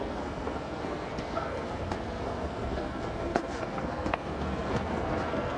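Steady running noise of a moving vehicle: a low rumble with scattered clicks and rattles over it.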